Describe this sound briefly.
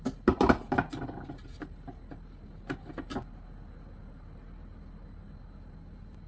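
Hard plastic parts of a Braun food processor clicking and knocking as a cutting disc and the lid are handled and fitted onto the bowl.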